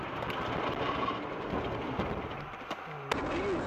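Road noise inside a moving car: tyres running on a wet road, which cuts off abruptly about three seconds in and gives way to another car's steady driving noise.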